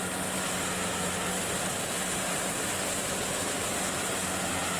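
Kubota DC70 combine harvester's diesel engine running steadily, a constant low drone with no change in pitch.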